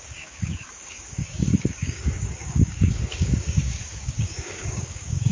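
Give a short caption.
Outdoor field ambience.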